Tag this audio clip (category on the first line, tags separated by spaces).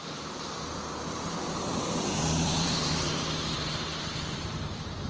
Sound effects > Vehicles
automobile car vehicle